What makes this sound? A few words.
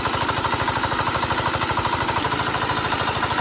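toy motor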